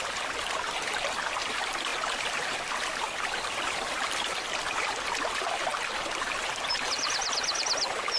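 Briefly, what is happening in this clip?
A shallow stream flowing and trickling steadily over stones.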